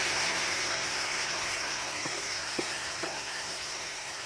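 Boiled potatoes and their cooking water sizzling in a hot pan of fried cabbage and onion masala: a steady hiss that slowly fades.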